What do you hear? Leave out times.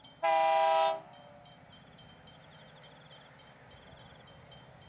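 Container freight wagons rolling past at speed.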